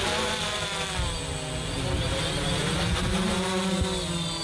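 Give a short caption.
DJI Phantom quadcopter's propellers whining overhead, the pitch of the buzz drifting up and down as the drone manoeuvres and the motors change speed.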